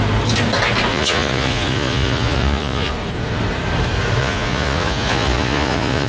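Steady low hum of road traffic and vehicle engines, with a few sharp clicks about half a second in from a spoon against plastic cups as toppings are scooped in.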